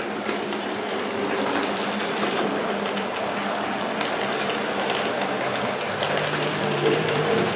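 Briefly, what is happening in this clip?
00 gauge model train running on the layout, its wheels clicking over the rail joints over a steady running hum.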